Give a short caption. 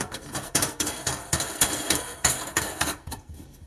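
Brass nut being spun by hand onto the threaded body of a stainless steel sink strainer basket.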